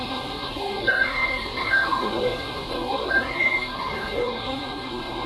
THSR Miaoli Station, Houlong Township - Walk at the station
Walk at the station, From the station to the hall
16 February 2017, 07:58